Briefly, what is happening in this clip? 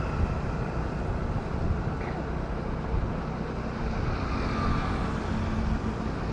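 Steady road noise of a motorcycle ride: the bike's engine and wind rushing over the microphone.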